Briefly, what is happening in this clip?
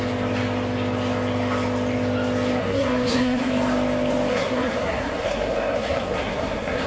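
Budgerigars chirping.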